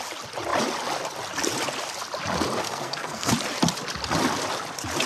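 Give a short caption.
Kayak paddle dipping and splashing in river water with each stroke as the boat is paddled steadily along.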